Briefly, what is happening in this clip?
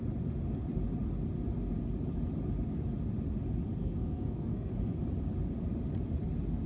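Steady cabin noise inside a jet airliner in flight: the engines and the rush of air over the fuselage blend into a loud, even, low rumble.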